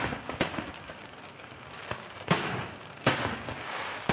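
Aerial fireworks shells bursting: about five sharp bangs, the loudest at the very start, each dying away over a second or so.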